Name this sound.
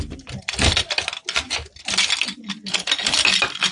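door lock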